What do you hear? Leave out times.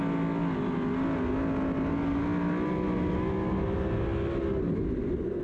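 360 winged sprint car's V8 engine at racing speed, heard from the cockpit.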